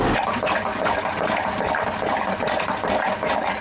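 Manual marine toilet being pumped by hand in flush mode, a quick, even run of pump strokes moving water through the bowl and waste to the holding tank; the pumping stops at the very end.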